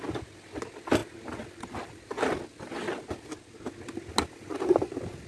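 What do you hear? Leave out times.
A suitcase being handled on a workbench, its lid lowered and pressed shut: scattered knocks, sharp clicks and rustling of the shell and lining.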